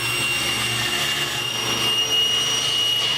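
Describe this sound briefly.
Table saw running with a steady high whine while ripping a strip of zebrawood.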